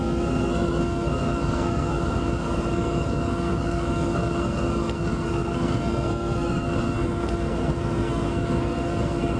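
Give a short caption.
Aircraft engine noise heard inside the cabin in flight: a steady droning hum over an even rushing noise.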